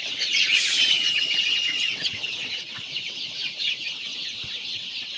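A large flock of forty-day-old Golden Misri chicks cheeping together in a dense, high-pitched chatter. About half a second in, one bird gives a louder drawn-out call lasting about a second.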